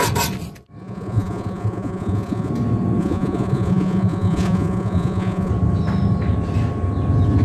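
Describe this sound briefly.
Rapid, repeated metal-on-metal scraping strokes as slag is chipped off a fresh stick-weld bead.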